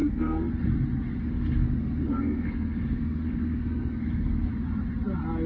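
Steady low drone of mechanical-room machinery such as pumps running, with faint voices near the start and the end.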